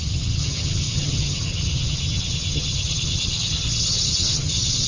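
Insects trilling steadily in the summer grass, a high, fast-pulsing buzz that swells briefly about three and a half seconds in, over a low rumble.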